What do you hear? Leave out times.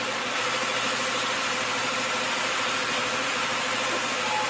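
Steady outdoor background with a faint low hum.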